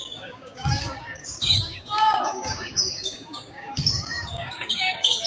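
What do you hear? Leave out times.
A basketball dribbled on a hardwood gym floor.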